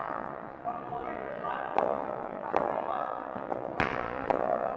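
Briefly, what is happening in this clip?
Voices of children and spectators chattering, echoing in a large indoor hall, with about five sharp knocks of a cricket ball against bat and floor.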